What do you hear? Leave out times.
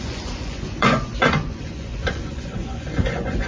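Metal clicks, taps and scraping from hand-assembling the turning handle onto the hinge pivot of a stainless-steel bubble waffle maker.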